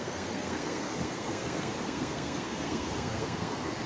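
Steady rush of a fast mountain stream tumbling over rocks and boulders.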